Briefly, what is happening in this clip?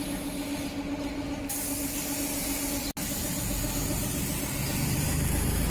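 Compressed-air spray gun hissing steadily as a wood finish is sprayed onto wooden furniture, over a steady low hum.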